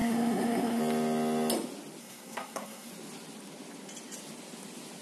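Sublimation heat press machine humming steadily, then switching off abruptly about one and a half seconds in. A couple of faint clicks follow.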